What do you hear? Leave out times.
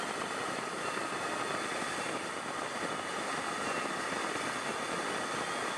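Steady jet aircraft engine noise in flight, with rushing air and a steady high whine over it that wavers slightly in pitch.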